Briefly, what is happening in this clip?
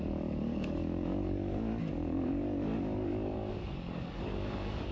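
Enduro motorcycle engine running hard off-road, its pitch rising and falling over and over as it revs up and backs off.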